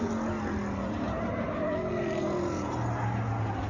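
Several full-size pickup race trucks running at speed together, their engines pitch sliding up and down as they race through the turns and pass.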